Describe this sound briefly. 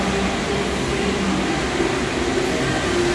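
Steady mall-lobby ambience: a constant hum and rush of air with faint, indistinct voices mixed in.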